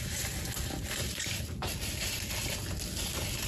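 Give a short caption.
Packaging of a boxed Hot Wheels collector car being handled and opened.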